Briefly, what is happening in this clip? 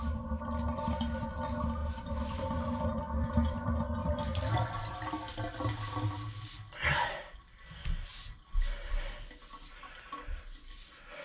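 A few light knocks and rubs.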